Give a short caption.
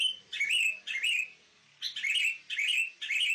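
Sooty-headed bulbul singing in quick runs of bright chirping notes.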